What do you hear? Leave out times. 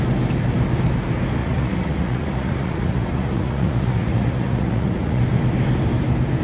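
Steady drone inside a lorry's cab at motorway speed: the diesel engine and tyres on a wet road.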